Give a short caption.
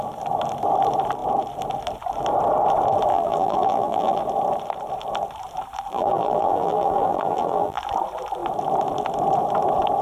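Snorkeler's breathing through the snorkel, picked up by a camera mounted on the snorkel.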